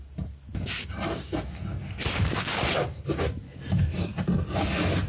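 Scratchy rubbing and handling noise of Velcro strips being pressed and smoothed down by hand onto a kayak's textured plastic floor, with a louder rasp between two and three seconds in.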